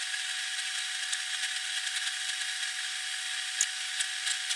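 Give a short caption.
Masking tape being wrapped by hand around a carbon fishing-rod blank to build up an arbor for a grip: faint scattered ticks and handling noises over a steady hiss.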